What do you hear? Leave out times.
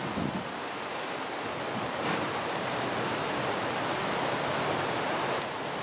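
Strong wind rushing over the microphone.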